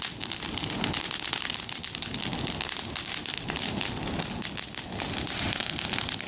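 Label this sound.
bonfire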